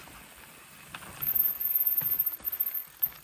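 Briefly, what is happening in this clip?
Mountain bike ridden down a dirt trail: tyres rolling over dirt and rock, the bike rattling and knocking over bumps.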